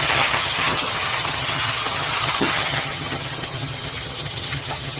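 Steady sizzling hiss from a pot of coconut rice whose cooking water has boiled down, stirred with a wooden spatula on the stove.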